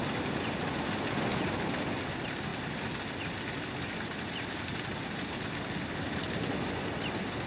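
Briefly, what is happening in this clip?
Steady rushing of water.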